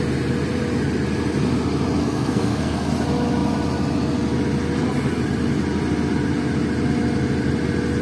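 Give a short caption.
SDLG crawler excavator's diesel engine running steadily under load as it digs soil and loads it into a dump truck, its note shifting a little as the hydraulics work.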